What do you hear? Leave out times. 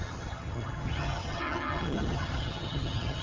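Vehicle horns tooting.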